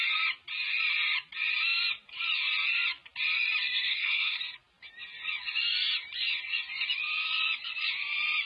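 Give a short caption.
Peregrine falcon chicks, about five weeks old, giving harsh, raspy food-begging screams at a feeding. The calls come in an almost unbroken chain of short bursts with only a couple of brief pauses.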